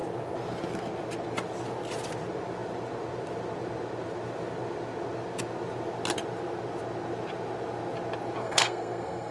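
Steady fan-like hum in the room, with a few light clicks and paper handling as planner stickers and a small hand tool are worked on the page; the sharpest click comes about eight and a half seconds in.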